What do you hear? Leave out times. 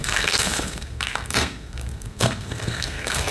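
Clear slime packed with floam beads and glitter being stretched, squeezed and kneaded by hand, giving irregular bursts of wet crackling and popping as the beads and air pockets are pressed.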